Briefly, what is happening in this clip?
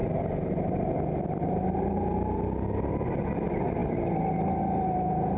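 Go-kart motor running under the driver, its pitch rising and falling again and again as the throttle is opened and eased through the corners, heard from the driver's seat.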